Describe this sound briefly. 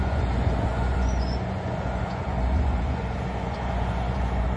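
Diesel engines of asphalt paving equipment (paver, hopper feeder vehicle and dump truck) running steadily as a low, even hum under a general haze of machinery and road noise.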